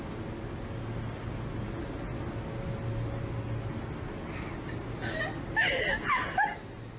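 Steady low hum of commercial kitchen equipment. Near the end come a few short, high-pitched vocal squeals, like laughter or whimpering.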